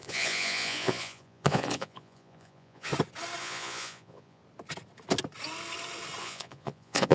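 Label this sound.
electric screwdriver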